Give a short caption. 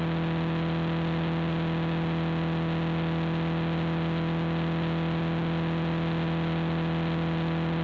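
Motorcycle engine running at a steady cruising speed, heard from the camera bike: a loud, even drone that holds one pitch throughout.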